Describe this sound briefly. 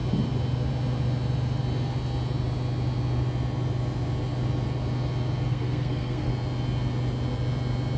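Stationary Regio 2N electric train humming steadily while standing at the platform.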